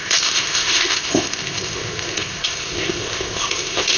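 Water sizzling in a hot wok of snails over a wood fire, with a few sharp clicks, the loudest about a third of a second in.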